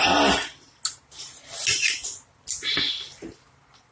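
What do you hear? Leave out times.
Close-up eating sounds.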